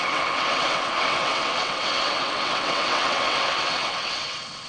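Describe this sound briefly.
Helicopter engine running steadily.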